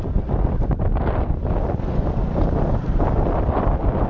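Wind buffeting the microphone: a loud, uneven rumble heaviest in the low end, with no clear pitch.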